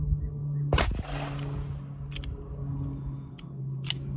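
A single shot from a Davis Industries .32 ACP pistol about a second in, sharp and short with a brief trailing echo. A few faint clicks follow.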